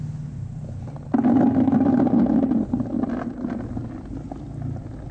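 Cornelian cherries pouring from a metal colander into a plastic bucket: a loud rush of berries drumming onto the bucket begins suddenly about a second in and thins out over the next few seconds, over a steady low hum.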